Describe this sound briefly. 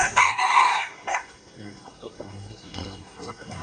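Free-range chickens clucking in a farmyard.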